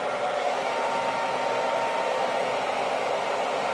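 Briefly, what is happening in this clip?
Handheld hair dryer blowing steadily: an even rush of air with a faint steady whine.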